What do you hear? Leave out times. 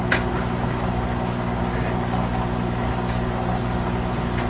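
Steady hum of an aquarium pump.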